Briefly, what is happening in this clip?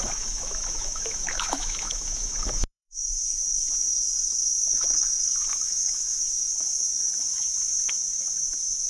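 A steady, high-pitched insect drone, with kayak paddle strokes dipping and splashing in the water underneath.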